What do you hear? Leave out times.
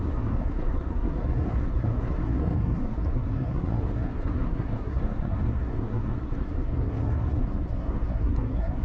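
A vehicle driving along a road: a steady low rumble of tyre and engine noise that holds an even level throughout.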